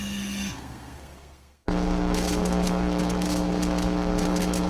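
A steady tone fades out in the first second, then after a brief hush a steady electrical hum with faint crackling starts abruptly about two seconds in: the buzz of a neon sign lighting up.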